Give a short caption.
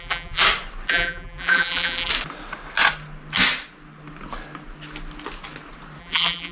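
The action of an 1873 Springfield trapdoor rifle being worked by hand as it is loaded and readied to fire.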